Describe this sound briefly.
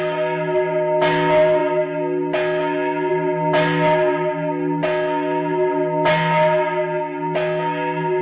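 The big bell (campanone), an E-flat bell recast by Capanni in 1952, is swung by hand rope in a fast swing (a slancio veloce) and rung solo 'a distesa', the local funeral ringing.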